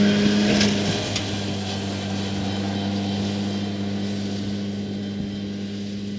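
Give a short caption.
Case IH Farmall 115U Pro tractor running a Kuhn FC 313 disc mower conditioner while mowing: a steady engine and mower hum.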